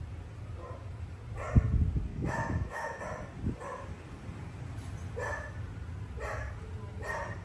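A dog barking in short, repeated barks, roughly one a second. A loud thump with some handling rustle comes about one and a half seconds in.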